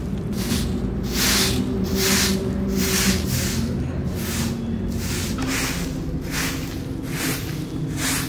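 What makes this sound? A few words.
broom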